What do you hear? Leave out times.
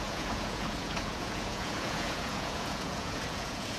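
Pool water sloshing and splashing around Asian elephants wading and rolling in it: a steady wash of water noise with a few small splashes.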